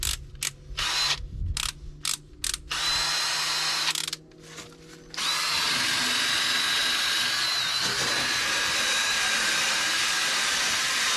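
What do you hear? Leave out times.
Ryobi cordless drill spinning a brass wire cup brush against the rusty steel deck of a Rhino 3150 batwing cutter, scrubbing off rust.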